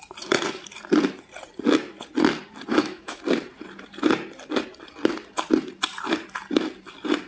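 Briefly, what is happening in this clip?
Close-up crunching and chewing of ice in the mouth.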